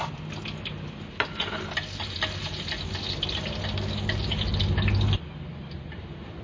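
Minced garlic sizzling and crackling in hot oil in a metal wok as it is stirred, with a few sharper clicks. The sizzle drops suddenly to a quieter level about five seconds in.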